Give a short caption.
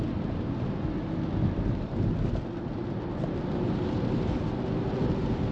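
Rain on a Tesla Model X's windshield and body, heard inside the cabin, with a steady low rumble of tyres on the wet road.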